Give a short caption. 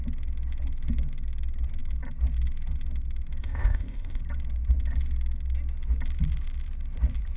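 Steady low rumble of a rubber inflatable boat under way on choppy water, with wind buffeting the microphone and a few small knocks and splashes against the hull.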